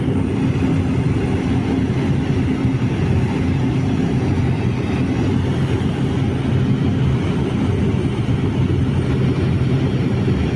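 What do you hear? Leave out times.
Steady engine and airflow noise heard inside the cabin of a low-flying aircraft.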